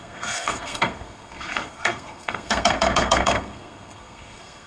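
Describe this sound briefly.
A spoon stirring tomato sauce in a pan, tapping and scraping against the pan: scattered clicks.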